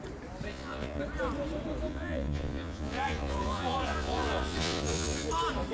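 Football players and coaches shouting and calling out across the pitch, several voices overlapping, with a single sharp thud a little before five seconds in. A steady low rumble lies underneath.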